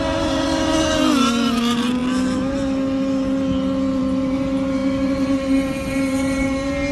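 Speedboat engine running hard at a steady pitch, with a rush of water and wind. The engine note dips briefly about a second in and again near the end, then recovers.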